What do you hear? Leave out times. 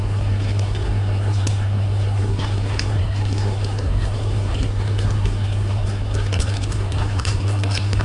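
A puppy chewing and crunching a raw chicken wing, with scattered wet clicks and crunches in irregular clusters. A steady low hum runs underneath.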